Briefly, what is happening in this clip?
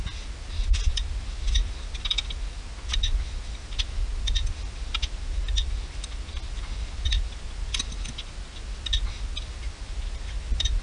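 Irregular, quick clicks and metallic clinks of a ratchet and socket wrench undoing connecting-rod nuts and main bearing bolts on a diesel engine block, in sped-up footage.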